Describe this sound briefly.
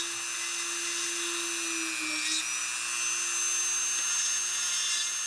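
Small hand-held rotary tool with a thin drill bit running at high speed, drilling holes through the bottoms of rocket ejection-charge cups. Its steady high whine dips briefly a few times as the bit bites.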